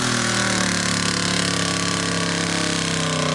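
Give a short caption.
Lifted mud truck's engine revving hard at high revs as its big tyres churn through mud.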